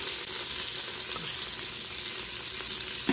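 Chicken thighs sizzling steadily in hot avocado oil in an Instant Pot on sauté, the skin crisping, with a brief pitched sound near the end.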